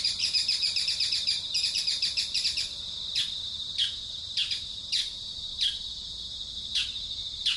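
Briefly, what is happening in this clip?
A steady, high insect drone with a bird calling over it.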